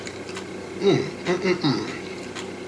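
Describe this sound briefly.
Close-up eating sounds: a fork clicking and scraping against a plate and a small sauce cup, with chewing of fried chicken and shrimp.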